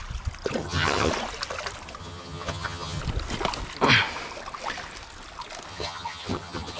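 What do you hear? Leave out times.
Creek water running.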